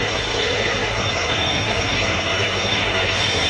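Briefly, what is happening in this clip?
Stationary Indian Railways locomotive running at idle close by: a loud, steady drone with a fast, even low throb and a thin high whine over it.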